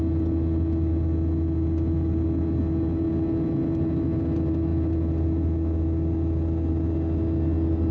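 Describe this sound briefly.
Boeing 737-800's CFM56-7B turbofan engines heard from inside the passenger cabin: a loud, constant drone with a steady hum.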